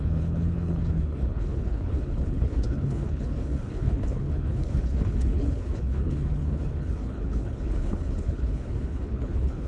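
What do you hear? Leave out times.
Vehicle driving slowly on a dirt trail, heard from inside the cab: a steady low rumble of engine and tyres, with the engine note stepping up and down a little as the throttle changes.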